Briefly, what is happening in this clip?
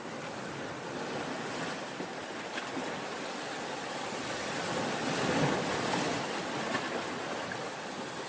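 Ocean waves breaking: a continuous wash of surf that surges and falls back several times.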